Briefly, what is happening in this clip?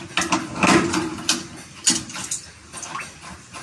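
Irregular metal clicks and scrapes of pliers gripping and turning a brass threaded fitting on a plastic pipe tee as it is unscrewed.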